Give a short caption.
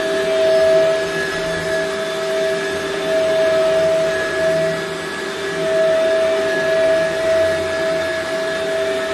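Shark upright vacuum cleaner running steadily as it is pushed over an area rug: a constant motor whine over the hiss of the suction, swelling and easing slightly with the strokes.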